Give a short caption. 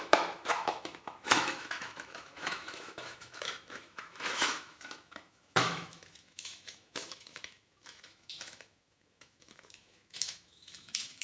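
Hands opening small paperboard boxes and handling what is inside: cardboard flaps scraping and tearing, and plastic candy wrappers crinkling, in irregular bursts with pauses.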